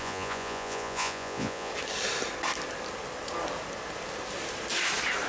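Brown bear moving against a wire-mesh enclosure: a few faint clicks and knocks, with one short, louder rustling burst about five seconds in.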